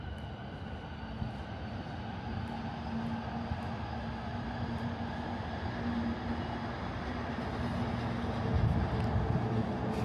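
Electric commuter train running out of sight, its rolling noise and steady hum growing gradually louder and peaking near the end.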